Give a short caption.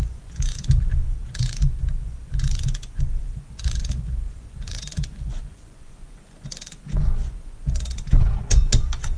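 Tekton ratcheting torque wrench tightening a decompression valve into a chainsaw cylinder.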